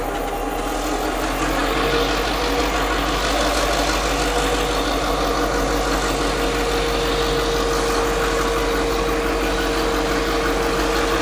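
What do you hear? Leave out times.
Diesel-electric locomotive engine running steadily as the locomotive slowly moves a string of wagons during shunting.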